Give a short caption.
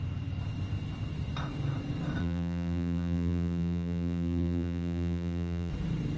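A steady low rumble.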